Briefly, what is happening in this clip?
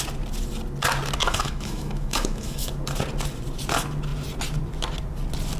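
A deck of tarot cards being shuffled and handled, a run of dry card flicks and taps at irregular intervals.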